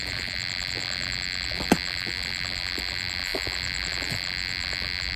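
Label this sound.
animal call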